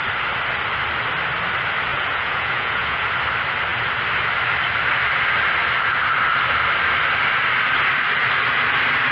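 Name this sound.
hiss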